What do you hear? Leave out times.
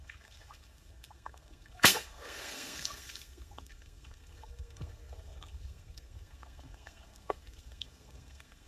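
Shallow water trickling and dripping as someone gropes for fish by hand.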